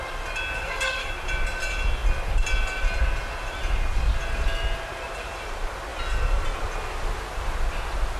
shouzu, china, bells
spirit_bells, ringing, tower, china, shouzu